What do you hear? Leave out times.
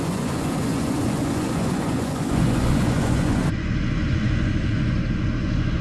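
Claas Lexion 460 combine harvester running while cutting oilseed rape.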